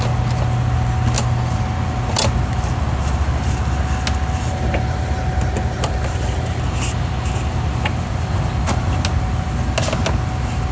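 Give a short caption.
A steady low mechanical hum runs underneath.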